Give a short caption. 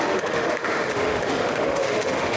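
Audience applauding steadily, with some voices in the crowd.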